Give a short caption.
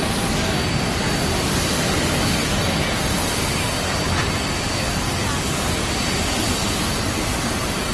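Jet airliner engines at high power as an Airbus A321neo climbs out after take-off.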